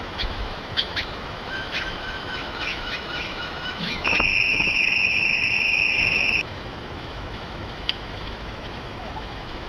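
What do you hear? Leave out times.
Trail-camera wildlife audio. Scattered short high chirps and clicks come first.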